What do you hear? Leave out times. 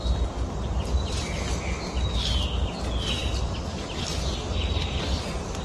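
Knife slicing raw meat on a tree-stump chopping block.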